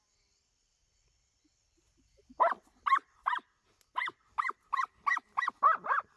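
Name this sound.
dog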